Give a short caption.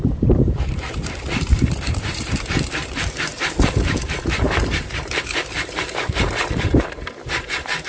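Crushed-stone ballast poured into a G scale model hopper car, the gravel clattering and rattling as it fills the car.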